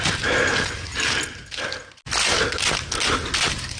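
Footsteps crunching through dry fallen leaves on a woodland trail, irregular steps of a person hurrying behind a dog. The sound drops out briefly a little past halfway, then the crunching comes quicker and denser.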